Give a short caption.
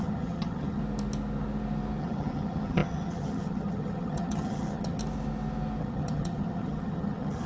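Scattered light clicks of a computer mouse and keyboard, irregular and spread across the whole stretch, over a steady low electrical hum.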